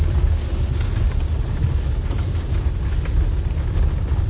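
Steady low rumble of a car driving slowly over a rough dirt and gravel road, heard from inside the cabin: engine and tyre noise.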